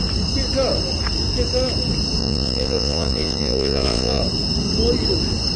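Crickets and other night insects chirping in a continuous high-pitched drone, with faint distant voices underneath.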